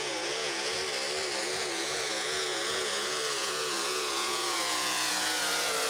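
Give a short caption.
Modified four-wheel-drive pulling truck's engine at full throttle.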